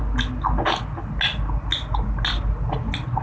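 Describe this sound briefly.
Close-miked chewing of a bite of coated ice cream bar.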